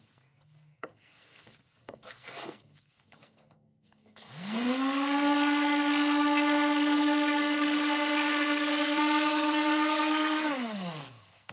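A corded electric random orbital sander spins up about four and a half seconds in, runs at a steady pitch while sanding a glued-up wooden board panel, then winds down near the end. Before it starts there are only faint knocks and rubbing.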